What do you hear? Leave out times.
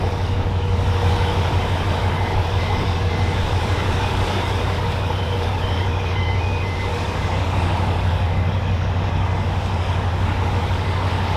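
Steady low engine drone of a passing ro-ro freight ferry.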